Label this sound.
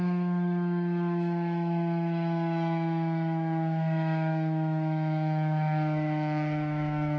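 warning siren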